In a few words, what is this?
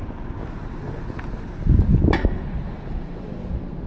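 traffic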